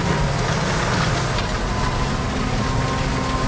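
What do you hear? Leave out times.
New Holland tractor's diesel engine running under load, heard from inside the cab while it pulls a disc harrow through the field, with a drivetrain whine that wavers slightly in pitch.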